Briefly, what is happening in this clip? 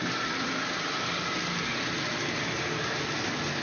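Märklin H0 model trains running on the layout's track: a steady hum of the small locomotive motors and the rolling of wheels on the rails, with no sudden events.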